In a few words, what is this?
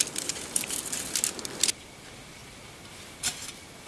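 rustling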